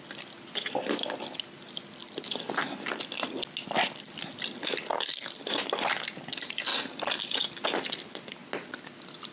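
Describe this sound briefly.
Close-miked mouth sounds of eating: crisp, irregular crunches from chewing yellow pickled radish (danmuji), mixed with wet chewing of black bean sauce noodles.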